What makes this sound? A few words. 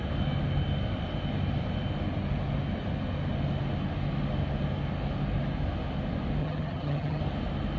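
ship engine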